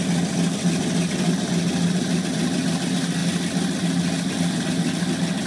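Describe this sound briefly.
The 1968 Chevelle Malibu's V8, fed through hood-mounted intake stacks, idling steadily.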